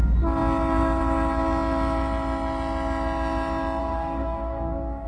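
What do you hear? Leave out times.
Level crossing bells ring steadily as Tasrail diesel locomotive 2051 approaches.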